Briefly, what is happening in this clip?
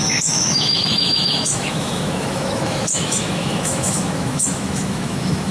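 Birdsong.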